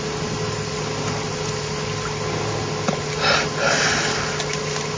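A woman exhaling cigarette smoke, a soft breathy rush about three and a half seconds in, over a steady low hum and a few faint high whistles.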